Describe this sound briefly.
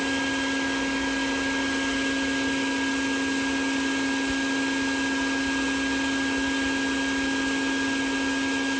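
Bee vacuum running steadily, its hose sucking honeybees off the comb of a swarm, with a constant low hum and airflow hiss.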